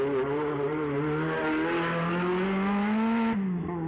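Rally car engine accelerating hard, its revs climbing steadily, then dropping abruptly about three and a half seconds in and holding steady.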